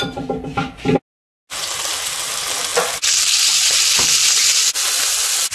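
A metal spoon clinking and scraping in a ceramic bowl of tortellini for about two seconds; then, after a brief silent gap, a steak frying in butter in a frying pan, a steady sizzle that is louder for a stretch in the middle.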